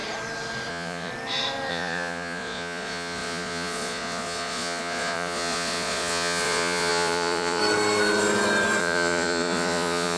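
Electric motors and propellers of Flex Innovations RV8 RC planes whining in flight: several steady tones that drift a little in pitch and grow slowly louder.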